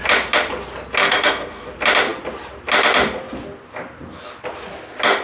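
Long-handled floor jack being pumped to raise the front of a truck frame: a metallic stroke clanks about once a second, four times in a row, then after a short pause once more.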